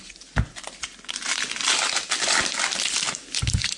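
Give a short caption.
Trading card pack wrappers crinkling and tearing as packs are handled and opened, with a few dull knocks on the table.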